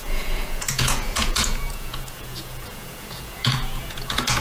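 Computer keyboard being typed on in two short faint bursts of key clicks, about a second in and again near the end.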